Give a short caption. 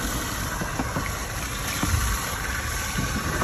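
Steady hiss of a water jet spraying and splashing over a plastic water-tank filter basket as it is washed out, with a motor-like hum underneath.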